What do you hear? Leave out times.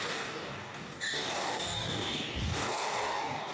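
A squash rally in a reverberant court: the ball is struck and thuds off the walls several times, with short high shoe squeaks on the wooden floor in between.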